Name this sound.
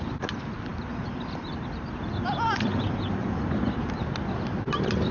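outdoor ambience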